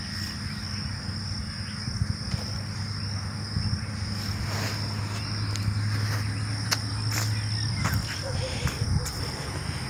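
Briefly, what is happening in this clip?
A steady, high-pitched chorus of insects droning.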